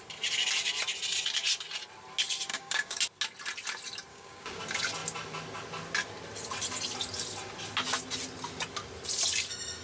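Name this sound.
water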